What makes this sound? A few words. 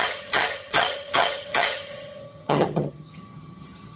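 hammer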